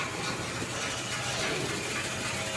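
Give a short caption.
Band saw tissue-roll cutting machine running.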